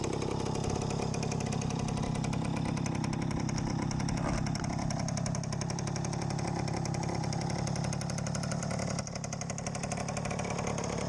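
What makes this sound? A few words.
motorcycle engine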